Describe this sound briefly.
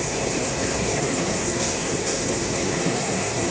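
Automated pick-and-place machine with six Ezi-Servo axes running.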